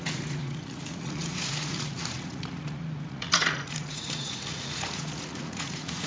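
Plastic parcel wrapping and tape crinkling and crackling as hands pull and tear at it, with one sharp snap about three seconds in.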